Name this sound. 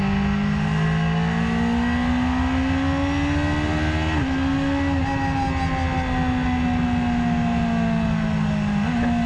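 motorcycle engine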